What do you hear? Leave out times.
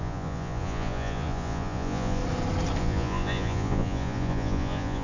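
Steady road and engine noise inside a moving car's cabin: a continuous low rumble of tyres and engine at highway speed.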